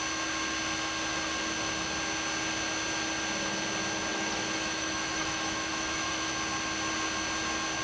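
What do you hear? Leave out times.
Milling machine running with an end mill taking slow cuts in half-inch aluminium plate: a steady machine whine with several held tones over the hiss of the cut.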